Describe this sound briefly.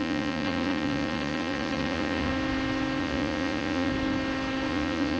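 Electric motor and propeller of an FPV flying wing running at steady cruise throttle: an unchanging whine at one pitch, with a rush of wind noise under it.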